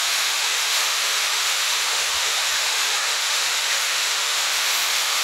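Thin waterfall: a steady, even rush of falling water.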